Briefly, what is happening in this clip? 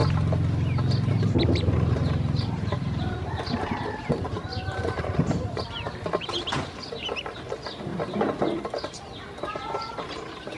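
Ducklings peeping while they peck feed from a stainless steel bowl, with many sharp taps of bills on the metal.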